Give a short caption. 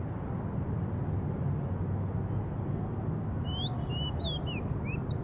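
Oriental magpie-robin singing.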